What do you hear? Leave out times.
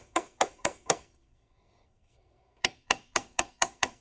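Light mallet taps on the metal end cap of a Cincinnati 1-18 milling machine's table drive, knocking at it to work it loose.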